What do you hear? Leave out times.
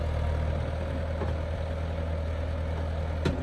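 Bobcat compact track loader's diesel engine idling steadily.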